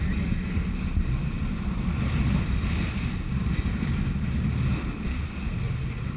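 Steady rush of wind on the microphone and water spraying off the hull of a sportfishing boat running at speed, heaviest in the low end.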